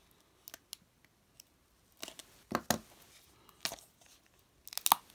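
A box cutter slitting the tape seam of a plastic gashapon capsule, then hands working the capsule open. Faint scattered scrapes, clicks and crinkles, with a few louder ones from about two seconds in.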